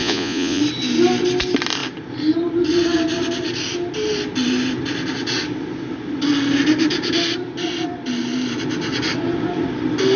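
A voice humming a tune of held notes that step up and down, over a hissing noise that comes and goes.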